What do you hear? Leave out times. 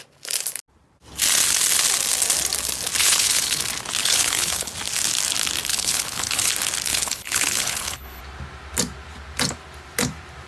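Hands squeezing, pressing and poking glossy slime.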